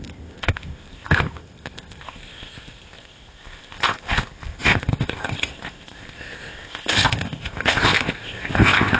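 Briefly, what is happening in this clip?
Water gurgling and sloshing against a GoPro's underwater housing in irregular bursts as the camera moves through the water, with a few sharp knocks.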